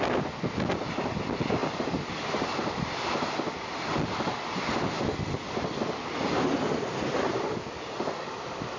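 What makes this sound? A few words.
freight train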